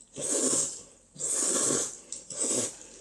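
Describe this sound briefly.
A child slurping jjamppong noodles.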